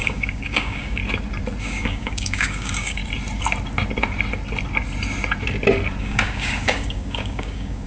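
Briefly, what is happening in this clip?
A man chewing a chicken wing, with scattered short crunching and wet mouth sounds over a low background hum.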